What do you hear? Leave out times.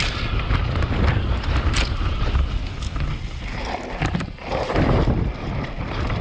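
Wind buffeting the microphone of a camera on a mountain bike descending a dirt singletrack, over a constant rumble of knobby tyres on dirt. Sharp clicks and rattles from the bike come and go.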